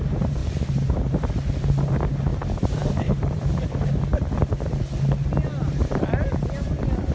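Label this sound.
motorboat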